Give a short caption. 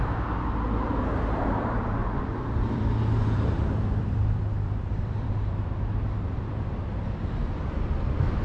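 Road traffic on a city street: cars passing.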